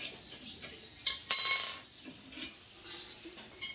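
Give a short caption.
Steel crank rod of a scissor jack being worked under a car.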